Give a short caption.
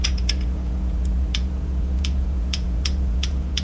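Nepros 3/8-inch ratchet's pawl clicking faintly over its fine teeth as the handle is slowly turned against light back drag.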